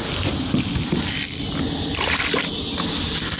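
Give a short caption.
Spinning reel being cranked to bring in a small hooked fish.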